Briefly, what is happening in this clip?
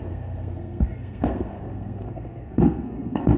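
Aerial fireworks bursting.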